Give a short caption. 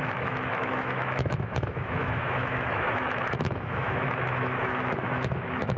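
Aerial fireworks shells bursting in quick succession: a continuous barrage of bangs and crackling sparks, with a steady low hum underneath.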